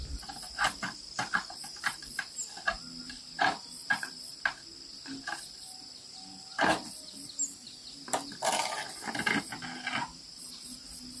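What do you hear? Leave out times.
Insects calling steadily in a high, even drone, with scattered knocks and clicks over it.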